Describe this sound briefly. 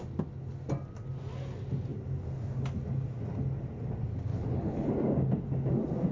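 Keihan 8000 series electric train heard from inside the passenger car as it pulls away and accelerates.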